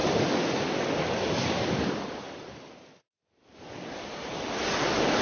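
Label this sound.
rushing noise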